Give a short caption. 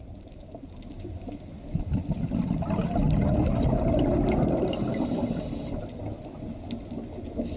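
Muffled underwater sound of a scuba diver breathing through a regulator, heard through a camera housing: two slow swells of low bubbling rumble from exhaled air, each with a brief high hiss from the regulator.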